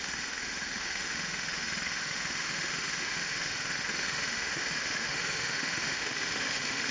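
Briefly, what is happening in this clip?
Bell Boeing V-22 Osprey tilt-rotor running, its twin turboshaft engines and proprotors making a steady rush.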